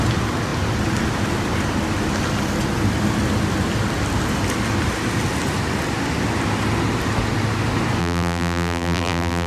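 A vehicle engine idling steadily, a low even hum, with some wind noise on the microphone.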